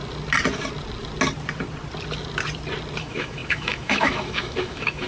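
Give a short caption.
Close-up chewing and crunching of crispy baked mozzarella and corn, with a fork scraping and clicking on a metal baking sheet as the golden edges are picked off. It comes as a run of short, separate crunches and clicks, a few of them sharper than the rest.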